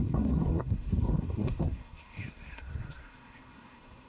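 Several voices talking and calling over one another, loud for the first two seconds and then dropping away, with a thin steady high tone lasting about a second near the end.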